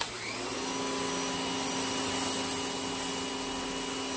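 Electric pressure washer starting up with a short rising whine, then running steadily while it blasts a jet of water from a zero-degree nozzle onto a concrete floor, with the hiss of the spray.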